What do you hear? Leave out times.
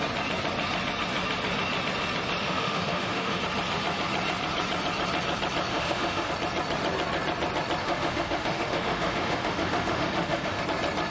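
Stainless-steel dried-chili strip-cutting machine running steadily, its motor-driven blade chopping in a fast, even chatter as dried chilies are fed through and cut into strips.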